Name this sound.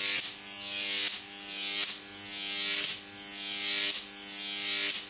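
Jacob's ladder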